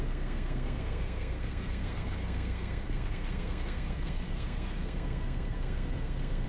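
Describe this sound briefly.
Pen stylus scratching across a graphics tablet in quick back-and-forth strokes, in two spells.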